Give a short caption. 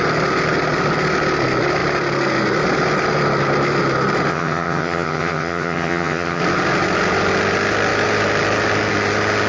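Enduro dirt bike engine running as the bike rides along, its note stepping down and back up several times with changes of throttle and gear.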